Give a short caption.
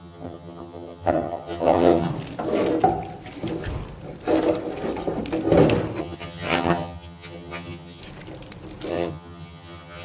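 Corrugated plastic wire loom of a trailer wiring harness rubbing and rattling as it is fed by hand through a hole in a pickup bed, in irregular bursts.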